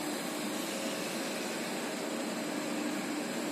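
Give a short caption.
Electric gear motor driving a chain and sprocket, running steadily as it tilts a bobbin trolley rack, with a continuous machine hum.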